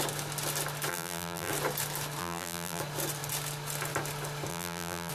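The YIHUA YH-853AAA hot air gun's fan runs with a steady hum at one fixed speed, not responding to its airflow control, a fault the owner puts down to the variable resistor. Over it come irregular crinkling clicks, as of a small packet being handled, the sharpest about one and a half seconds in.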